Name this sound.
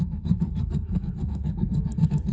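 scratch-off ticket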